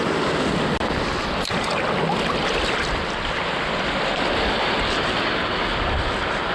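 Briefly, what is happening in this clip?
Steady wash of shallow ocean water and wind noise on the microphone.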